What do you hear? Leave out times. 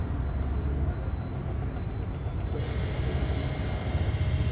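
Electric 3 HP high-pressure washer (160 bar, 13 LPM) spraying a hissing jet of water from its gun lance.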